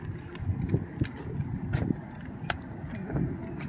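Footsteps and scattered sharp clicks on wooden boardwalk planks, about one click a second, over an uneven low rumble.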